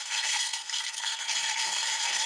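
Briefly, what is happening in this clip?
Hand wire brush scrubbing rust off the steel frame cross member of a Honda FourTrax ATV in rapid, steady back-and-forth strokes, a loud continuous rasp.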